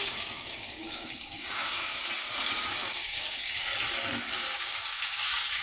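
Whole peeled potatoes sizzling in hot oil in a kadai, a steady crackle, with more potatoes put into the pan as it goes on.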